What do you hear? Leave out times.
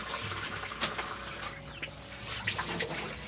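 Wide metal pan of clams and vegetables with water just added, sizzling over a wood fire with a steady hiss. A few short crackles sound over it.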